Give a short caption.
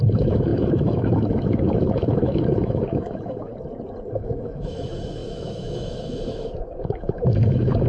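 Scuba diver breathing through a regulator underwater.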